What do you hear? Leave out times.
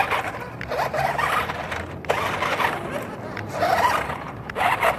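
Radio-controlled monster truck driving over dirt and gravel in repeated short bursts of throttle.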